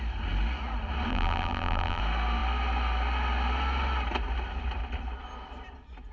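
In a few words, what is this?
vehicle engine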